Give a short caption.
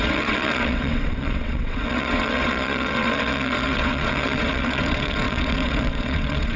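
Citroën 2CV cross racing car's air-cooled flat-twin engine running hard, heard from inside the open, caged cabin. Revs rise and fall, dropping off briefly several times as the driver lifts off and gets back on the throttle.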